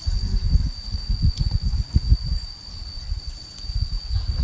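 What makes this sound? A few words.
insect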